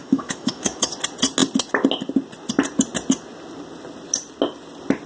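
Small plastic glitter glue bottles being squeezed hard to force out the last of the thick glue, giving a rapid run of small clicks and pops for about three and a half seconds, then a few scattered ones.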